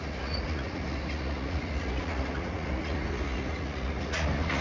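Freight train of covered hopper cars rolling past: a steady rumble of steel wheels on the rails, with two sharp clacks about four seconds in.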